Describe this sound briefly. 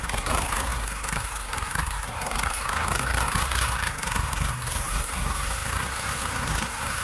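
Tractor with a hydraulic sugarcane grab loader, its engine running steadily while the grab works the cane.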